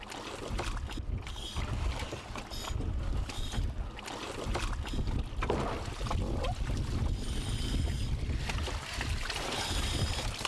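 Wind rumbling on the microphone over water splashing and streaming as a scuba diver climbs out of the sea onto a small polyethylene boat's fold-down boarding ramp, with a burst of splashing and dripping near the end.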